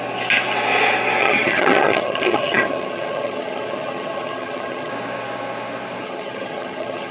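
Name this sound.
handling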